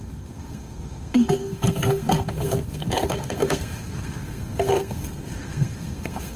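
Stainless steel insulated bottle and its metal cup-lid knocking together as they are handled: a quick run of metallic clinks about a second in, each with a brief ringing tone, then another clink a little later.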